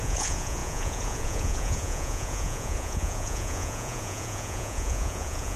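Clear, shallow mountain river flowing over a rocky bed: a steady rushing hiss with a low rumble underneath.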